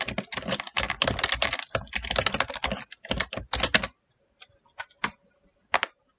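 Typing on a computer keyboard: a quick run of keystrokes for about four seconds, then a few single key presses with gaps between them.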